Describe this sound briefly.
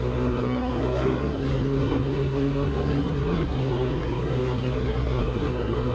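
Motorcycle engine running under way and revving, its pitch climbing and dropping back again and again with throttle and gear changes.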